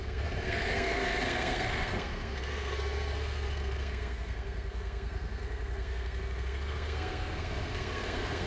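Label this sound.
motorcycle engine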